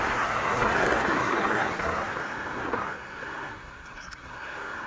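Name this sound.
wind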